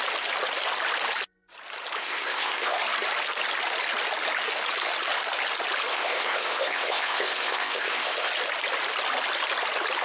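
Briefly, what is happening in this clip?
Steady flowing water, like a trickling stream.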